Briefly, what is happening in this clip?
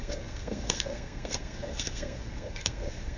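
Football trading cards being flicked and slid one by one off a stack in the hands.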